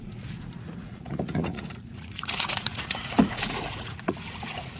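A hooked bass thrashing and splashing at the water's surface right beside a kayak. The sharp splashes and sprays build in the second half, loudest about three and a half seconds in.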